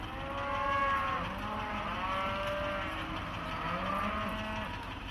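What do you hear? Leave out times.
Cattle mooing, many calls overlapping one another.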